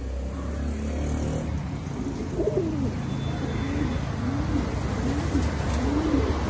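Fancy pigeon cooing: a run of repeated low coos, each rising and falling in pitch, starting about two and a half seconds in and coming roughly once or twice a second over a steady low hum. The cooing comes with one bird puffing up its neck and circling the other, typical of a male's courtship coo.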